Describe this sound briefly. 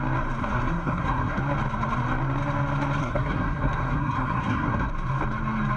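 VW Polo Super 1600 rallycross car's engine heard from inside the cabin, racing hard. Its pitch rises and falls again and again with throttle and gear changes.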